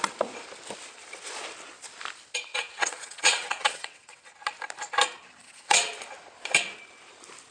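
Scattered metallic clinks and knocks, a few briefly ringing, as a wooden 2x4 handle is fitted onto steel EMT conduit and a carriage bolt with washer and nut is put in by hand. The sharpest knocks come about three and five and a half seconds in.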